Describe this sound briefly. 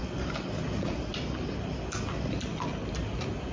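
Close-up eating sounds: chewing with small wet mouth clicks as rice is eaten by hand, and fingers mixing rice on a steel plate.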